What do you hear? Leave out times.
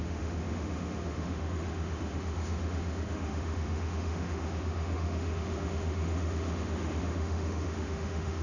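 Diesel passenger train idling: a steady, unbroken low engine drone.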